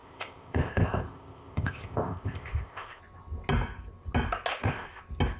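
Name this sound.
pot and spoon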